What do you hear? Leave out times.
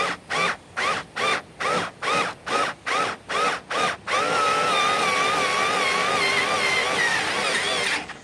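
Cordless drill driver spinning a wood hole saw into plywood.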